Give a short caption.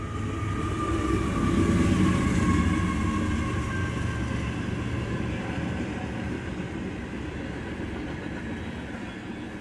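CSX freight train led by GE diesel locomotives passing close by.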